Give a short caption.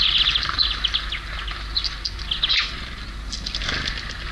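Small birds chirping at a seed feeder.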